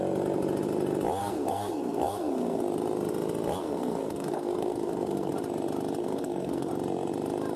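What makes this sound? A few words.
chainsaw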